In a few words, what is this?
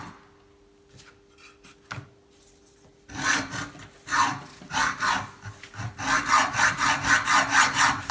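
hacksaw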